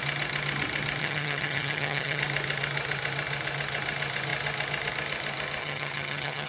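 Small homemade twin-cylinder, double-acting steam engine running steadily and fast on live steam, with a rapid, even mechanical beat. It is driving a small DC motor as a generator under load.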